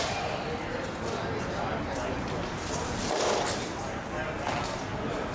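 Sparring weapons striking shields and armour in an armoured bout, the loudest blows coming right at the start and again a little before three and a half seconds in, over a steady background of voices.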